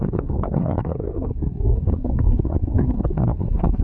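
Wind buffeting the microphone hard, a steady low rumble with rapid fluttering gusts, on a sailboat under way at sea.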